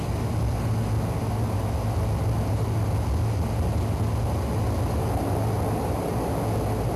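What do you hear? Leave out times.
ATR 42-300's Pratt & Whitney PW120 turboprop engines and propellers running loud and steady, heard inside the cabin beside the propeller.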